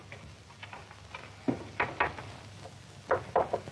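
A few sharp knocks on wood: three in quick succession about one and a half seconds in, and three more near the end.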